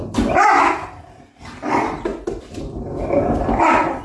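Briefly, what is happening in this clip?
A dog growling with a low rumble and barking.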